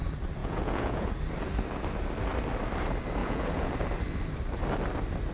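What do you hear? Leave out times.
BMW G310GS single-cylinder engine running steadily at road speed, heard from a camera mounted on the motorcycle, with wind buffeting the microphone in uneven gusts.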